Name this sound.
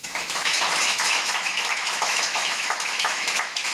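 applause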